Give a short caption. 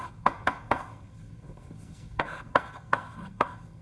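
Chalk tapping and scraping on a blackboard as a formula is written: about ten sharp taps and short scratches in uneven clusters.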